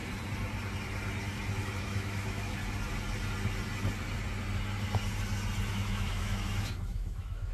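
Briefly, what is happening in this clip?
A motor running at a steady pitch.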